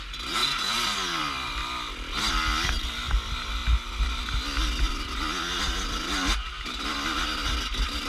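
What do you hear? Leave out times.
Dirt bike engine running hard, its revs rising and falling again and again as the rider accelerates and backs off, with a steady deep wind rumble on the camera's microphone.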